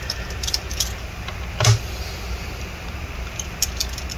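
Small metallic clicks and ticks of a small screwdriver and screws being handled on an opened MacBook Air's aluminium case while the trackpad screws are refitted, with one sharper, louder click a little under two seconds in.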